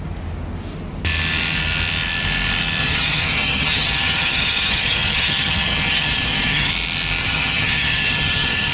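Electric dog clippers running steadily as they shave through a Maltese's matted coat, starting about a second in after a quieter stretch.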